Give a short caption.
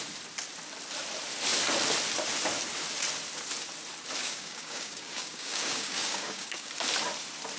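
Pecan tree branches cracking, snapping and scraping against a shed roof as a winch drags them up and off.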